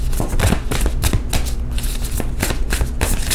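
A tarot deck being shuffled by hand: a quick, irregular run of sharp papery card snaps, several a second.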